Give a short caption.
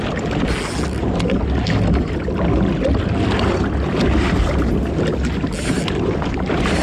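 Water slapping and swishing against a fishing kayak's hull on choppy sea.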